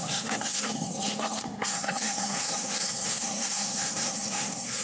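Hand trigger spray bottle spritzing a vinegar-and-water mix onto pork ribs, a quick run of short hissing sprays about two to three a second.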